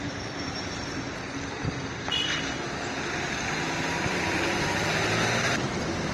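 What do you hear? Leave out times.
Road traffic noise from vehicles going by.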